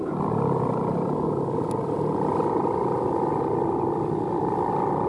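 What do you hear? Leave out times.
The hummer bow (guangan) of a Balinese plastic bebean kite droning steadily, a continuous hum with several pitches that waver slightly.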